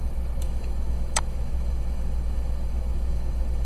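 A steady low hum with a single sharp computer-mouse click about one and a half seconds in, and a fainter click before it.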